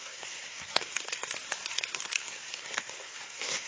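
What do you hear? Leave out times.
Rain falling steadily, with many sharp ticks of individual drops striking close by.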